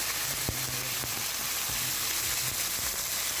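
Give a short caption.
Shredded raw chicken breast frying in hot oil in a pan: a steady, dense sizzle with scattered small pops and spatters.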